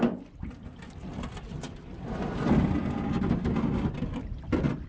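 Wind rumbling on the microphone, with splashing and knocks as a small aluminium jon boat is pushed and handled in shallow water; a louder, noisy stretch runs through the middle and there are sharp knocks at the start and near the end.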